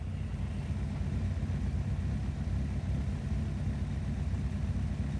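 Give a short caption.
Rally car engines revved hard in repeated blips, the pitch sweeping up and down.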